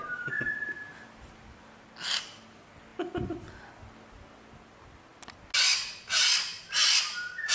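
Hill myna giving a short whistled call of a few level notes near the start. Near the end it makes a run of loud, harsh rasping calls, about two a second.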